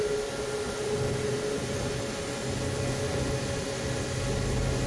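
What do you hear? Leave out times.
KC-135R Stratotanker's four CFM56 (F108) turbofan engines heard from inside the cockpit.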